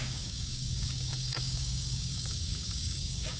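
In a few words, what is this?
water splash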